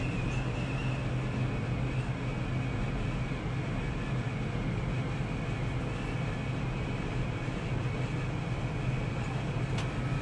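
Steady low machine hum inside a Ferris wheel gondola, with one faint click near the end.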